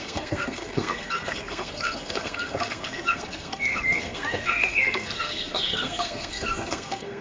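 Many short high chirps and squeaks of small birds, over a steady pattering noise.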